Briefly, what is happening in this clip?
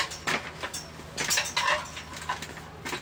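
Irregular metallic clinks and taps from work on the steel pipes and fittings of a greenhouse frame, some with a short bright ring, coming in quick clusters.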